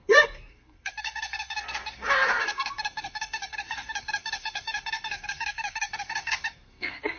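A small rubber squeaky toy squeezed over and over, a fast even run of squeaks at about seven a second for roughly six seconds, then it stops suddenly. Just before the squeaking starts there is one brief, loud rising vocal sound.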